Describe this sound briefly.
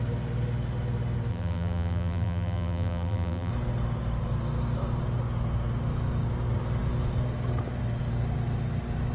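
Parrot Bebop 2 quadcopter's motors and propellers humming steadily in flight, a droning tone with a higher whine above it that drifts a little in pitch.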